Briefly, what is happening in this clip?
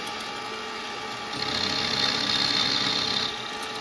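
Milling machine running steadily with a 1/2-inch end mill cutting the top of a brass screw cap.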